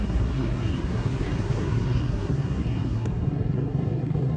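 Riding a Yamaha 125cc scooter in city traffic: its engine running steadily under road and wind noise, a continuous, even rumble.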